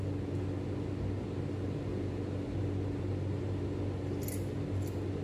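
Steady low hum of a running kitchen appliance or fan motor. A few light metallic clinks of measuring spoons being handled come near the end.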